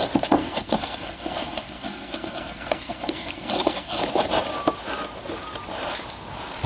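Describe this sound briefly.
Hands handling a plastic fog light housing in a car bumper and a small Phillips screwdriver turning its retaining screw.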